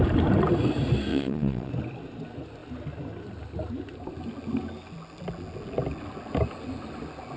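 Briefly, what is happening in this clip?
Scuba diver's exhaled bubbles rushing out of the regulator, heard underwater.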